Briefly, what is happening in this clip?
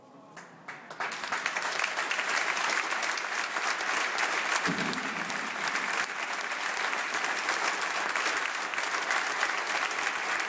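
Audience applauding steadily.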